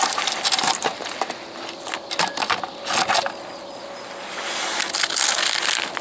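Foil wet-food pouch crinkling and rustling as it is handled and squeezed by hand, in several irregular bursts of crackly rustling.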